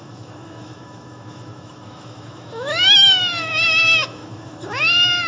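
Young kitten meowing twice, held down while its broken leg is splinted: a long cry about two and a half seconds in that rises and wavers, then a shorter one that rises and falls away near the end.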